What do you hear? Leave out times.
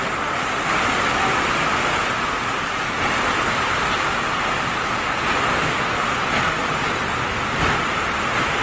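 Very heavy rain pouring down on a flooded yard and roof, a steady unbroken hiss.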